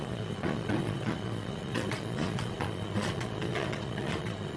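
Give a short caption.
Metal spatulas scraping, tapping and chopping ice cream mixture on a steel rolled-ice-cream cold plate: a quick, irregular run of scrapes and clicks as the mix is worked and gathered. A steady low hum runs underneath.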